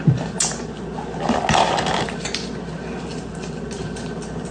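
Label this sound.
paper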